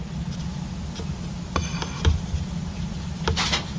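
Soldering a nickel strip to a battery BMS terminal: a steady low hum with a few faint ticks and scrapes of the iron tip and screwdriver on the strip, a brief squeak just under two seconds in, and a short hiss about three and a half seconds in.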